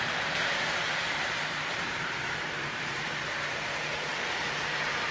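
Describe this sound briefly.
O-gauge model freight train led by a Lionel EMD SD9 diesel locomotive running on three-rail track: a steady rumble of wheels and motor with a faint low hum.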